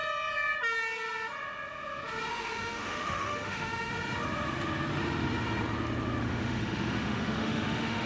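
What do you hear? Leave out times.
Two-tone sirens (Martinshorn) of German emergency vehicles, each switching back and forth between a high and a low note. Several sirens sound in turn.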